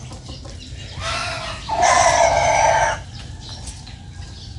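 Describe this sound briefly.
A flock of domestic chickens clucking, with short calls scattered throughout.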